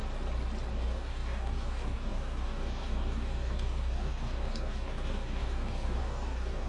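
A large boat's inboard marine diesel engine running at idle, out of gear, a steady low drone that does not change.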